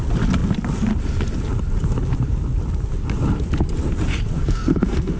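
Wind buffeting the microphone: a steady low rumble with scattered short clicks.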